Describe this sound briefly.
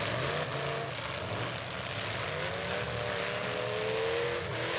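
Several stock demolition derby cars' engines revving hard, their pitch rising and falling over and over as the cars push and ram one another.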